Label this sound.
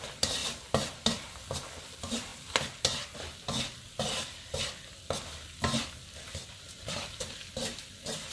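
stirring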